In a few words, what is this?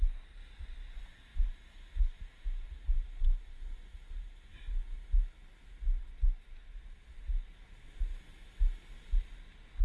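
camera handling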